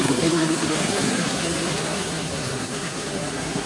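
Steady hum of a running motor, with an even rushing noise behind it.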